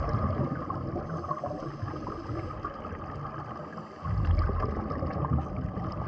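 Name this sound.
scuba bubbles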